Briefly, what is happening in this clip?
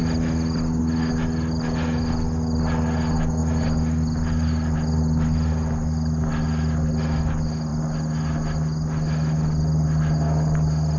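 Crickets chirping in a steady pulsing trill over a constant low mechanical hum.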